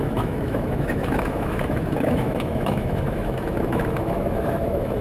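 Steady low outdoor rumble with scattered sharp clicks and ticks, several about a second apart.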